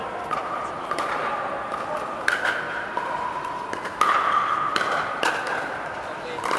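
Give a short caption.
Pickleball paddles hitting plastic balls on many courts at once: sharp, irregular pops that echo under a large air-supported dome. A steady murmur of many players' voices runs underneath.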